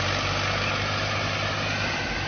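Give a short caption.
Tractor engine running with a steady low drone that shifts in pitch several times.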